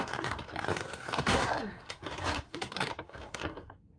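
Brown paper mailer being torn open and handled, a dense crackling rustle with a sharper tear about a second in. It stops about three seconds in.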